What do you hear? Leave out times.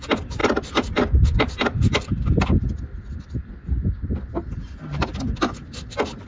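Hand ratchet clicking in quick, irregular runs of sharp ticks as bolts are worked on.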